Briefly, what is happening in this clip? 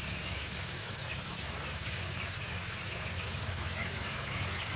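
Steady, high-pitched drone of an insect chorus that does not let up.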